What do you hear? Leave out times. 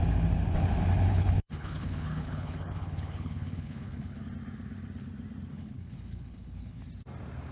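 Four-wheel-drive truck engines running steadily at low revs, heard across short clips.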